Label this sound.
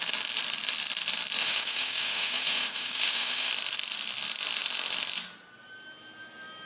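arc welder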